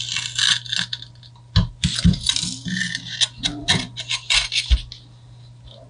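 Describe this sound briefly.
Rusty sheet-metal parts of an old electric railroad lantern being worked loose by hand: a couple of light clicks.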